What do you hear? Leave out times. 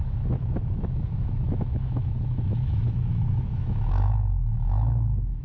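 A car's engine drones steadily at cruising speed, with road and wind noise on a camera mounted outside on the car.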